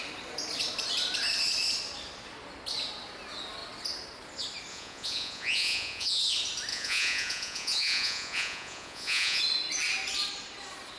botanical garden Charles University, exotic birds exhibition
annual exhibition in the glasshouse of the Botanical Garden.
25 August 2011